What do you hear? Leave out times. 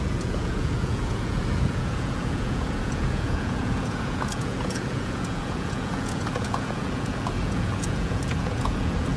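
Car driving on a street, heard from inside the cabin: a steady low rumble of engine and road noise.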